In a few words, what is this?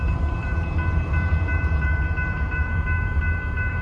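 crossing bell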